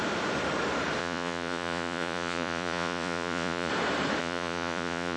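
Steady rushing outdoor roadside noise, with a single sharp click a little under two and a half seconds in.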